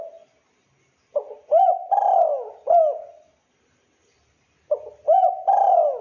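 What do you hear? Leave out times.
A local Javanese spotted dove (derkuku) cooing.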